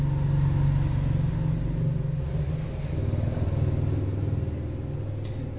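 A loud, continuous low motor rumble that swells and eases over several seconds, like an engine running nearby.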